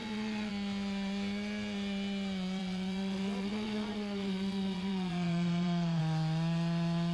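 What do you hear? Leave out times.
Stihl 500i fuel-injected two-stroke chainsaw running wide open as it cuts through a big oak.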